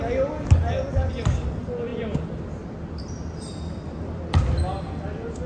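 A volleyball being played in a gym: a few sharp ball smacks, the loudest about half a second in and another about four and a half seconds in, over players' voices.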